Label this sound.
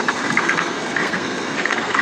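river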